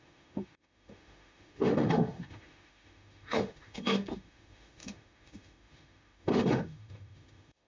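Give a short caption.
Cleaver chopping through sweet potatoes onto a wooden cutting board.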